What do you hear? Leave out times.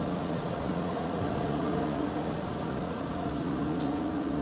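Steady hum and fan whir of running variable-frequency inverters and their cooling fans.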